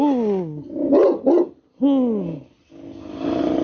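A large dog barking: two drawn-out barks that fall in pitch, about two seconds apart, with shorter sounds in between.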